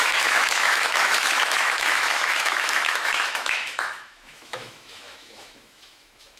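A small group of people applauding, many hands clapping at once; the applause dies away about three and a half seconds in.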